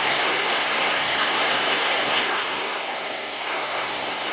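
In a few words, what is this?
lathe spindle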